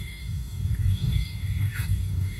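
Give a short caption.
Insects chirping, a high two-pitched trill that repeatedly starts and stops, over a steady low rumble.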